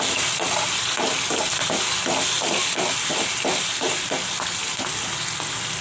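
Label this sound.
frying food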